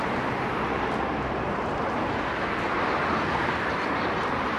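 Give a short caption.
Steady outdoor hubbub: indistinct voices mixed with a continuous traffic-like noise, with no distinct events standing out.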